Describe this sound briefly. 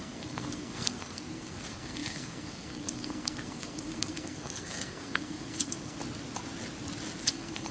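A small dog biting and chewing into a slice of watermelon held out by hand: quiet, irregular crunching bites, with a faint steady hum underneath.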